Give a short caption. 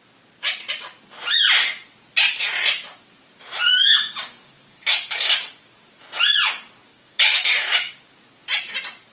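Quaker parrot calling.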